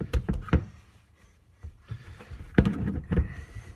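Sticky pizza dough being kneaded fast by hand in a plastic mixing bowl: quick thumps and squelches as the hand turns the dough and presses it against the bowl, with a pause of about a second after the first few strokes.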